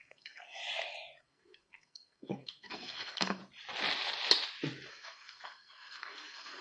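Chewing and crunching of a McDonald's hash brown, then a paper napkin rustling and rubbing for several seconds from about two and a half seconds in.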